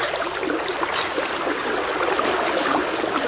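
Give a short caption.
Steady rushing of a fast-flowing river current.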